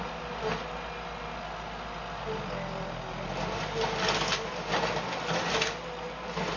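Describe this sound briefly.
Forestry harvester's diesel engine and hydraulics running steadily as its harvester head grips and works a felled conifer trunk, with many sharp cracks and snaps of wood and branches at irregular moments.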